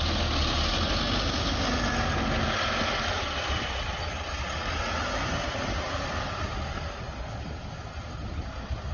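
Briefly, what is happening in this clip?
Diesel engine of a Bomag BW 20 R pneumatic-tyred road roller running steadily as the roller compacts fresh asphalt.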